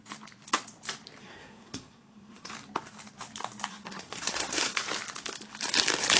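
Plastic shrink-wrap film being slit and peeled off a CD jewel case, crinkling and crackling. Scattered sharp ticks give way to denser, louder crinkling over the last two seconds as the film is pulled away.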